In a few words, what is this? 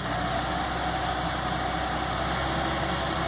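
tractor engine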